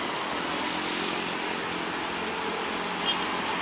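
Slow-moving road traffic, cars and a motorcycle, with their engines running steadily over a hiss of traffic noise. A short high chirp sounds about three seconds in.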